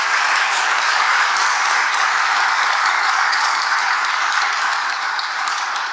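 Congregation applauding: steady clapping from many hands that starts at once and tapers off near the end.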